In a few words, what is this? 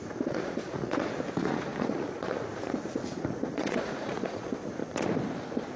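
fireworks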